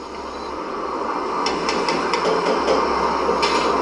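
Kitchen sounds heard through a television's speaker: a steady hiss that slowly grows louder, with a few light metal clinks of a ladle against a steel pot and serving dish, a couple near the middle and one near the end.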